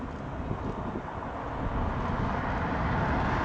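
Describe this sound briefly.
Boeing 737 MAX 8 landing, its CFM LEAP-1B jet engines heard as a broad rushing noise.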